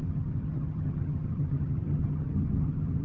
evil wind
Wind sound recorded through a small hole in a window from the eighth floor.
Recorded with a Zoom H6 recorder and a Rode NTG-2 microphone
wind, ambience, evil